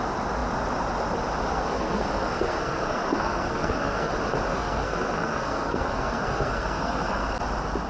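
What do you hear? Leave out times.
Steady rush of a fast-flowing shallow stream, with wind on the microphone.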